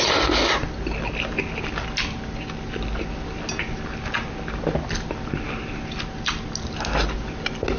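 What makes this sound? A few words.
noodle slurping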